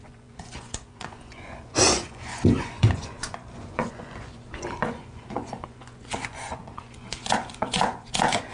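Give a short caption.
Chef's knife chopping green onion (daepa) on a wooden cutting board.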